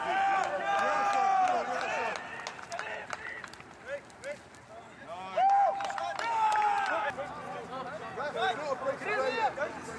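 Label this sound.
shouting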